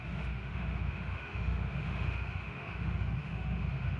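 Boat's engine running steadily, a continuous low rumble, with wind on the microphone.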